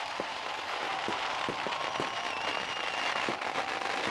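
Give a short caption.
Fireworks going off from a burning wooden effigy: irregular sharp pops and bangs over a dense crackle, with a few high whistles.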